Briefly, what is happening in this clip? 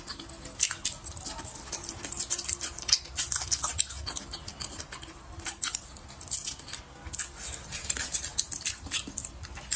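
Close-miked eating: wet chewing and lip smacks over a piece of braised meat, with many irregular sharp clicks and the occasional clack of wooden chopsticks against a ceramic bowl.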